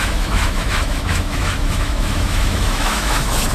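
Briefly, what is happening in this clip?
A 2006 Land Rover LR3's 4.4-litre naturally aspirated V8 runs under throttle in low range while the truck crawls up a rock step, with scattered crunches from the rock. A heavy wind rumble on the microphone runs under it.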